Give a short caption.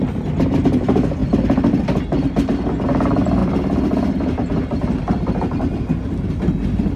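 Railway coaches and wagons rolling past close by: a steady rumble of steel wheels on the rails with clickety-clack.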